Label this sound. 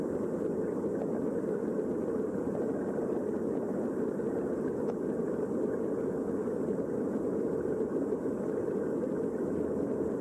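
underwater noise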